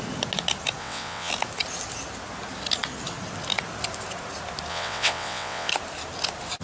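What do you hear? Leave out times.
A LionSTEEL fixed-blade knife whittling a wooden stick, making scattered sharp clicks and scrapes as shavings are cut.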